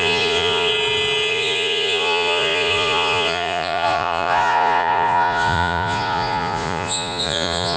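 A buzzer sounds one loud, steady tone for about three and a half seconds, then cuts off. A basketball is dribbled on the hardwood court throughout, and voices shout in the hall after the buzzer stops.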